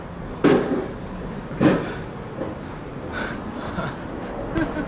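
Two sharp knocks about a second apart, then softer scattered knocks and faint voices over steady outdoor street background.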